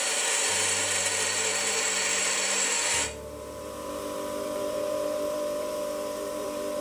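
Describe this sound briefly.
Bench grinder wheel grinding a high-speed steel twist drill held in a tool holder, forming the cutting faces of an internal groove lathe tool. The grind comes in two stretches.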